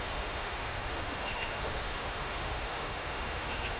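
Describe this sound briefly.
Waterfall water rushing steadily.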